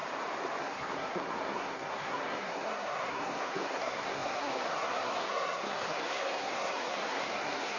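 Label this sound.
stream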